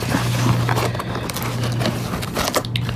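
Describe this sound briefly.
Black nylon knife roll being handled and folded shut: fabric rustling with short rasps and a few light clicks.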